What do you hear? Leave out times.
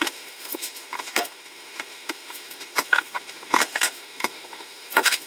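Scalpel blade cutting and picking at the screw holes in a rubber magnet sheet on a 3D-printer bed: irregular small sharp clicks and scrapes.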